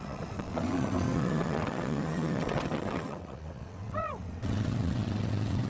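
Engine of a side-by-side UTV running as it drives along a gravel lane, its pitch climbing as it accelerates. About three-quarters of the way through, the sound switches to a lower, steady engine drone from the lifted trucks at a mud pit, just after a brief rising-and-falling tone.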